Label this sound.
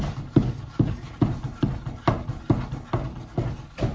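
stirring spoon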